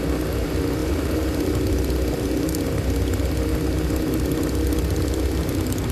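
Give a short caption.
Motorcycle engine running at steady cruising speed, with wind rush, as heard from the rider's own bike behind its windshield.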